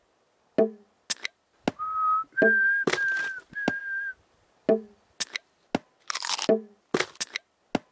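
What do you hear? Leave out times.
A rapid, irregular string of sharp clicks and short pops cut to a stop-motion montage.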